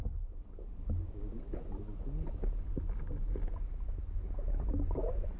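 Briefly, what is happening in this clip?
Muffled water sloshing and gurgling heard through a camera held underwater as a fish is moved about on a lip-grip and let go: a dense low rumble with scattered small knocks.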